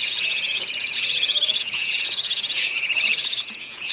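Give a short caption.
Budgerigars chirping in rapid, unbroken chatter, many short high chirps close together.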